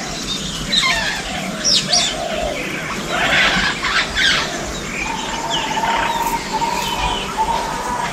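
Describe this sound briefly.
Assorted wild birds chirping and calling, many short calls overlapping, over a steady outdoor background noise.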